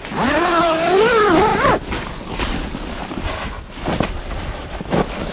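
A dog gives one wavering whine, about a second and a half long, that rises in pitch at its end. Afterwards come scattered crunches and rustles as the tent's canvas door is pushed open.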